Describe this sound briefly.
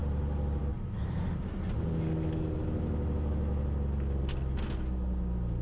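Semi truck's diesel engine running under load, heard inside the cab, with two short breaks where the driver shifts gears.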